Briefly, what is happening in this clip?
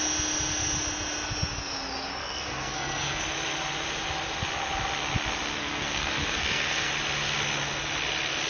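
Align T-Rex 550E electric RC helicopter flying in idle-up, its high headspeed flight mode.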